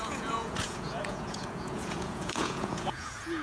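A single sharp crack of a baseball bat striking a pitched ball about two-thirds of the way in, over the low chatter of spectators.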